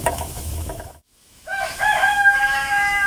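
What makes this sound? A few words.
rooster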